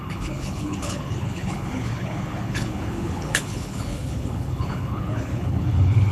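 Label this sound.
vehicle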